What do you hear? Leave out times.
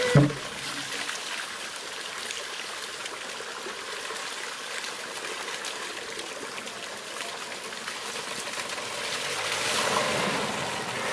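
Water trickling steadily.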